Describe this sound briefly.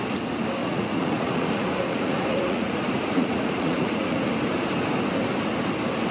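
Heavy rain pouring steadily onto paving, lawn and puddles: a dense, even hiss that does not let up.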